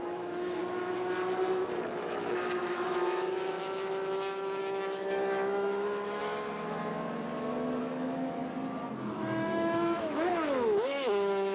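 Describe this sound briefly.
Sports-prototype race car's engine running hard, its note climbing slowly.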